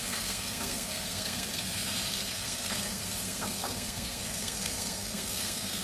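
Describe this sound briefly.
Beef steak sizzling in hot fat in a cast-iron skillet, a steady frying hiss.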